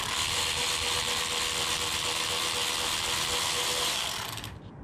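Cordless ratchet motor running with a steady whir, then winding down and stopping about four and a half seconds in.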